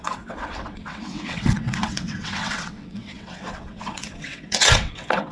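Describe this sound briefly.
Knife cutting and prying apart the foam sole of an Onemix Light Armor running shoe: irregular tearing, scraping and crunching of foam and glued fabric, with many small clicks and a few sharp knocks.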